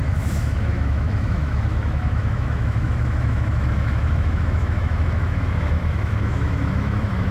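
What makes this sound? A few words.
truck engine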